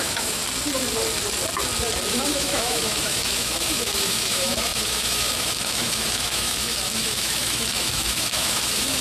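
Abalone and turban-shell skewers sizzling on a hot flat iron griddle, a steady hiss with a few sharp clicks.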